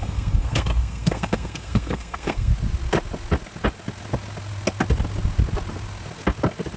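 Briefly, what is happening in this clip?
Irregular clicks and knocks of plastic interior trim and push pins being pried loose and handled, over a steady low hum.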